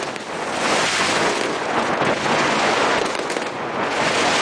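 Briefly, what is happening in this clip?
Aerial fireworks bursting in quick succession, a dense barrage of overlapping bangs and crackling with hardly a pause.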